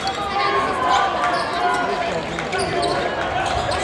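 Basketball game sounds in a gym: the ball bouncing on the hardwood floor amid overlapping crowd voices and shouting.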